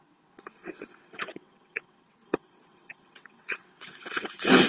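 Close-up chewing of a McDonald's sandwich: scattered wet mouth smacks and clicks, then a loud breathy huff about four and a half seconds in.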